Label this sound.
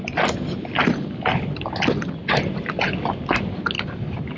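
footsteps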